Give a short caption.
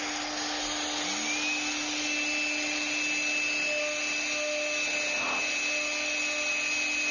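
CNC router cutting wood, its motor whining steadily over a noisy hiss.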